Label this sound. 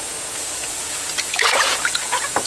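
fish splash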